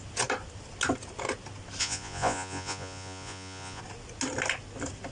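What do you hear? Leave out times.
Light, scattered clicks and taps of thin plywood model-kit parts being slid and pressed together as a wooden clock mechanism is assembled.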